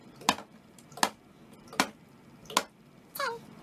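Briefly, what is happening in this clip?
Plastic water bottle flipped and landing upright on a wooden dresser top over and over.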